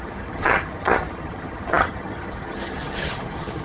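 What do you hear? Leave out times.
Kitchen knife cutting a green apple into small cubes on a cutting board.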